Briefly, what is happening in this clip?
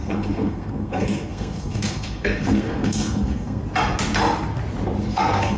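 Irregular light plastic clicks, taps and rattles as a cat paws at plastic ring-track cat toys.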